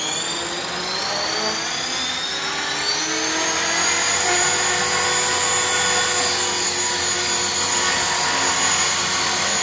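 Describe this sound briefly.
Align T-REX 450 electric RC helicopter spooling up.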